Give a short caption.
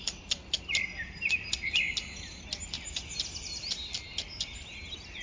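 Forest birdsong ambience: several birds chirping and calling, with sharp irregular ticks throughout, over a low steady rumble.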